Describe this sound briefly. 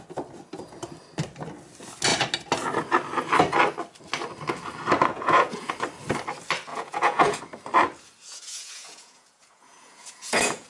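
Metal hand tools, pliers and an adjustable wrench, clicking and scraping against the brass compression fitting of a dishwasher's copper water supply line as it is worked loose.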